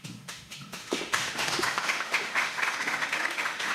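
Audience applause: a few scattered claps at first, then dense, steady clapping from about a second in.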